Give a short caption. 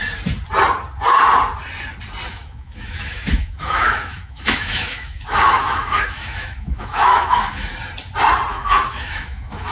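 A man's hard, forceful breathing under exertion.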